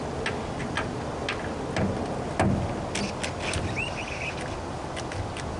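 Scattered clicks and a single knock, with no motor whir, from a cordless drill pressed against a tail-light screw: the drill's battery is dead, so it does not spin. A steady background hiss runs underneath.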